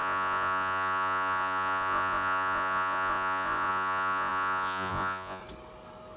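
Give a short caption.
Eureka Mighty Mite canister vacuum running, a steady whine and rush of suction.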